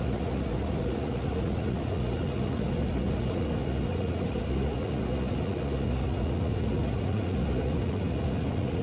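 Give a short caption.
A steady low hum with a constant noise floor, unchanging throughout, with a few faint light ticks.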